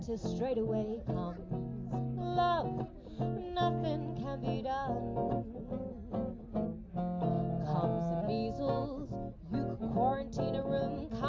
Singer, Victoria Park, London, UK - Singer
This singer performed while I was walking through Victoria Park Food Market.
MixPre 3 with 2 x Sennheiser MKH 8020s
England, United Kingdom